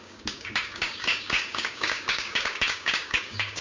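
Audience applauding: many hands clapping, starting about half a second in.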